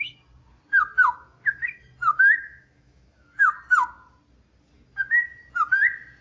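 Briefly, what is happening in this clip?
Straw-headed bulbul singing.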